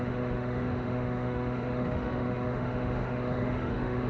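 Inline-four sport motorcycle engine cruising at steady, moderate revs in traffic, a constant drone with wind and road rush on the helmet microphone.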